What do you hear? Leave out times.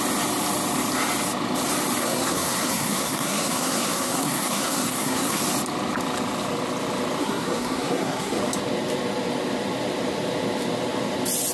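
Airbrush hissing steadily as clear coat is sprayed onto a plastic model car body, over a steady motor hum.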